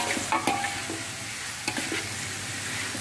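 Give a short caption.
Metal slotted turner stirring and scraping sliced onion, tomato, green chili and chicken pieces around a steel wok, with a few irregular metal-on-metal clinks over a steady sizzle of frying.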